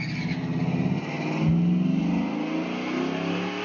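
Truck engine at full throttle in a drag race, its pitch climbing steadily as it pulls through a gear, with a jump in loudness about one and a half seconds in.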